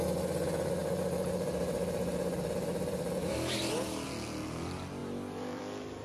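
Fox-body Mustang drag car's engine held at high revs on the starting line, then launching about three and a half seconds in with a sharp crack and pulling away down the track, the sound falling in pitch and fading.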